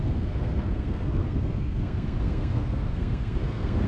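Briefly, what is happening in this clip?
Strong wind buffeting the microphone, a steady low rumble that covers everything else.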